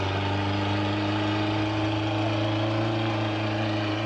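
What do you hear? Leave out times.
Truck engine running, loud and steady.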